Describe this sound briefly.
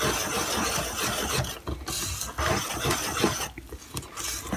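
Wire whisk scraping and swishing round a stainless steel bowl as flour and yogurt are worked into thick chocolate batter, steady with a few short pauses.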